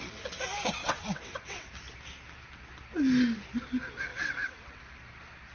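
People laughing and snickering in short bursts, with a loud falling grunt or laugh about three seconds in.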